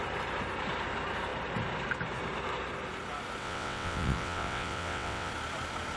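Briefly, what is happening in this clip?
Steady idling engine noise of emergency vehicles and equipment, with people talking.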